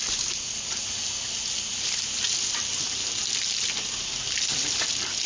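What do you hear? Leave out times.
Garden hose spraying water with continual splashing as a wire fox terrier puppy plays in the stream.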